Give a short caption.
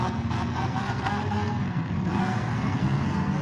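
Several demolition derby cars' engines revving at once, their pitches rising and falling and overlapping in a loud, continuous din.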